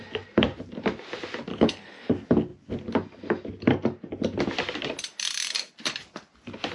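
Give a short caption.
Irregular knocks, clicks and rustling of hands handling a fuel pump module in the opening of a plastic fuel tank, with a rag rubbing over it.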